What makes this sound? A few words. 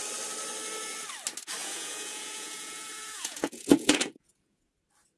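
cordless drill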